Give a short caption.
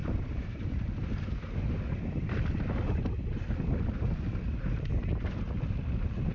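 Wind buffeting the microphone over the rumble and rattle of a Canfield Brothers EPO hardtail mountain bike riding a rough dirt trail, with scattered sharp knocks as it hits bumps.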